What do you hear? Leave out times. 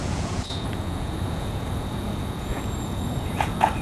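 Outdoor woodland ambience: a steady low rumble, a few short high bird chirps and a thin steady high whine.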